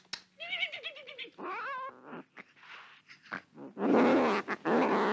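A cat meowing several times in short calls that bend up and down, then letting out a loud, harsh yowl for a second and a half that cuts off suddenly.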